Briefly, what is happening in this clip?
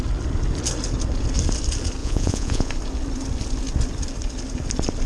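Mountain bike rolling over a dirt singletrack.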